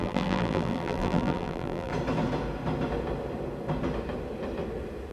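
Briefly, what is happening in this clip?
KiHa 47 diesel railcar crossing a bridge: steady diesel engine drone with wheels clattering over rail joints.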